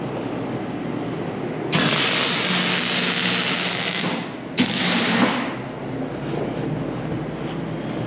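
MIG welding arc crackling and hissing on steel in two bursts: a weld of about two and a half seconds, then a short tack of under a second.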